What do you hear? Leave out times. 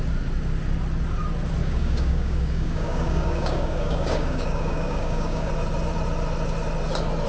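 Gas wok burner running steadily under a wok, with a metal wok ladle clanking and scraping against the pan at intervals as vegetables and noodles are stir-fried.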